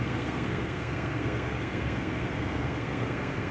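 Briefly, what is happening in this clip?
A truck-mounted crane's engine running steadily while its grab breaks up a derelict boat.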